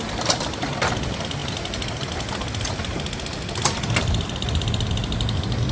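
Engine running steadily with a low hum, with four sharp clicks, a pair about half a second in and another pair about three and a half seconds in.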